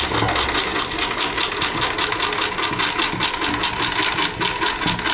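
Clockwork motor of a vintage toy boat running, a rapid, even clicking whirr that keeps a steady pace.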